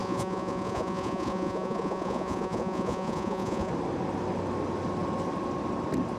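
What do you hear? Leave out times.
Steady electrical hum of a stopped electric train.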